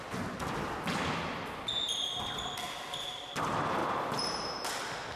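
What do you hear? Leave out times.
Four-wall handball rally.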